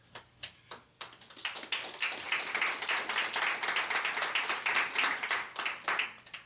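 Audience clapping: a few scattered claps at first, then a dense round of applause for about five seconds that dies away near the end.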